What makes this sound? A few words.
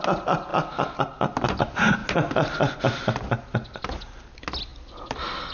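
laughter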